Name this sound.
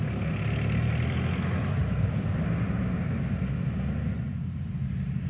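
traffic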